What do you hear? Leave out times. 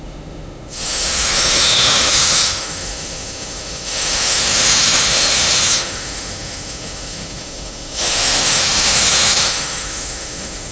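A knife slicing through glitter-coated crafts, and hands pressing into glitter.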